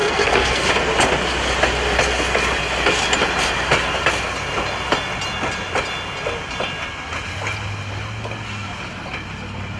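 Passenger train's coach wheels clicking over rail joints as the train rolls past and away; the clicks come thick at first, then thin out and fade over the second half, over a steady low rumble.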